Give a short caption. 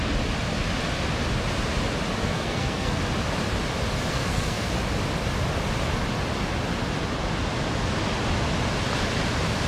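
Ocean surf: waves breaking and washing, a steady rushing noise with no distinct strokes.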